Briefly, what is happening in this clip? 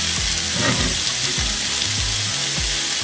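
Sliced chicken smoked sausage sizzling in hot oil in a nonstick skillet.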